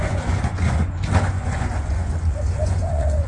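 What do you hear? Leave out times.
A dove cooing a few times in short soft phrases, over a steady low rumble of skateboard wheels rolling on concrete.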